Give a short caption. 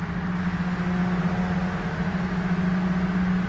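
Nissan Maxima's VQ V6 engine and exhaust droning steadily at cruise, heard from inside the cabin while driving through a road tunnel.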